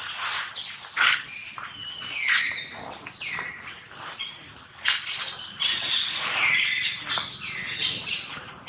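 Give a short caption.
Small songbirds chirping and twittering throughout in quick, high calls.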